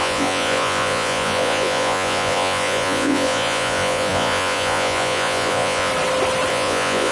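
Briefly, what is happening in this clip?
Plastic scrap grinder for PET bottles running steadily, a broad even rush of noise with a constant whine in it, as plastic bottles are fed into its hopper.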